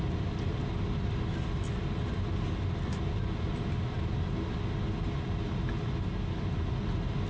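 Steady low rumble of a car heard from inside its cabin, with a few faint clicks over it.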